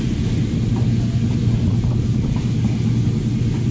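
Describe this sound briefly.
ZCU diesel-electric locomotive running steadily as the train moves along the line, heard close to the locomotive: a continuous engine drone mixed with the noise of the train in motion and a thin high whine.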